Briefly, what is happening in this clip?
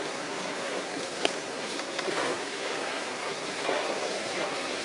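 Steady rushing wind noise, with a few faint clicks scattered through it.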